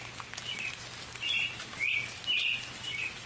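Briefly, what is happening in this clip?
A bird sings short bursts of high chirps over and over, with a few brief pauses, above a faint patter of light spring rain.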